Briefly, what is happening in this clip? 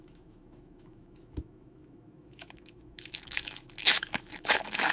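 Foil trading-card pack wrappers being torn open and crumpled by hand, in three bouts of crinkling and tearing.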